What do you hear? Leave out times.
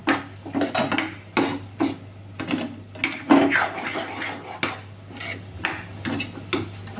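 A metal spoon scraping and clinking against a metal kadhai as thick, crumbly egg-yolk halwa is stirred briskly, in irregular strokes.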